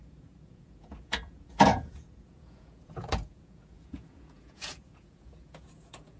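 A few separate knocks and clatters of workshop tools being handled, the loudest about one and a half seconds in. No motor is running.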